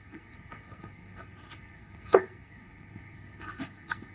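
Steel countersink drill bits and their collars clicking against a wooden case as they are set into its foam holder: one sharp click about two seconds in, then a few lighter clicks and taps near the end.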